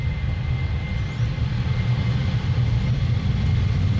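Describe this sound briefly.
Jet airliner's engines heard across the runway.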